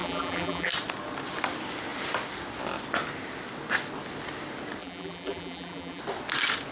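Footsteps: sharp taps roughly every three-quarters of a second, the first the loudest, then a quicker, louder cluster near the end, over a faint hiss.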